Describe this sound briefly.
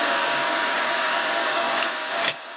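Ryobi RBDS4601G belt and disc sander running steadily.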